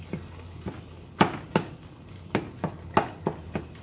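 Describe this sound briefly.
Wooden spoon stirring a thick ground-beef picadillo in a skillet over a low sizzle, with scattered sharp knocks of the spoon against the pan.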